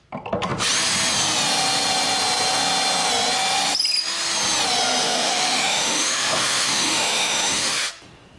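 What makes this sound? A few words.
drill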